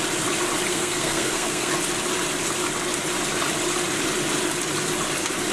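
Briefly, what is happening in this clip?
Battered chicken pieces and basil leaves deep-frying in a wok of hot oil: a steady sizzle and bubbling, with a steady low hum underneath.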